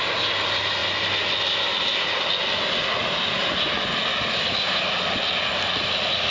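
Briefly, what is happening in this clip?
Airbus A400M's four turboprop engines and propellers during a low airshow flypast, a steady loud rushing drone.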